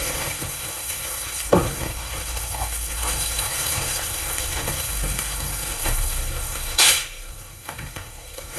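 Pulled pork and brisket slices sizzling steadily on a hot flat-top griddle as the pork is crisped and buns toast. A sharp knock about one and a half seconds in and a brief, loud burst of noise about six and a half seconds in.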